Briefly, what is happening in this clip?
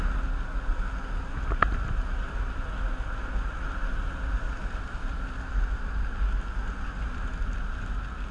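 Steady low rumble of a car driving along a wet road.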